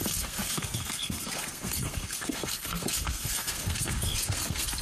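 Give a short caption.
A horse's hooves clip-clopping on a rocky dirt trail: an uneven run of hoofbeats.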